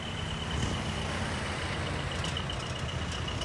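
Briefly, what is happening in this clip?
Diesel engines of decorated trucks driving slowly past in a convoy.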